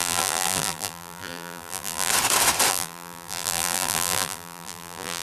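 Miniature figures on square bases being handled, slid and set down on a tabletop game mat: three short bursts of scraping and clicking about a second apart, with a fainter one near the end.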